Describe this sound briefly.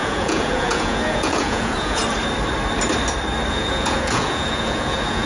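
Steady mechanical din of an old CNC milling machine running in a machine shop.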